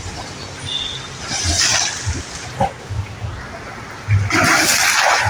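Water splashing as an Asian elephant moves in a shallow, muddy river, in two bursts: a short one about one and a half seconds in and a longer one about four and a half seconds in.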